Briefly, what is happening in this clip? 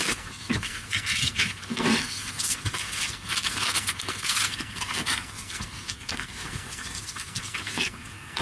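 Irregular knocks and light clatter as wooden sanding-disc holders are fitted onto dowels in a small wooden wall shelf and a random orbit sander is set down on top of it.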